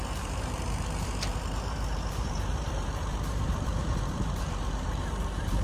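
River ferry's engine running steadily, a continuous low drone as the boat crosses.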